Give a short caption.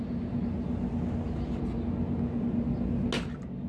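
Raw eggs thrown one at a time and smashing onto a VHS tape lying on concrete.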